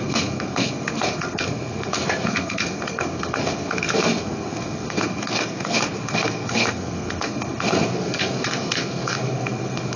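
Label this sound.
RC truck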